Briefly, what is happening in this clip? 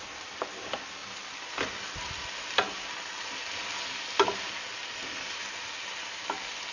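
Frying pan of tomatoes and onions sizzling steadily as diced raw potatoes are scraped in from a cutting board with a wooden spoon, with scattered light knocks as the cubes and spoon hit the pan and board.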